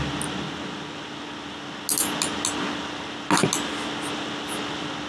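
Sharp clicks of computer input: a quick run of three or four clicks about two seconds in, then a louder pair about a second later, over a faint steady hum.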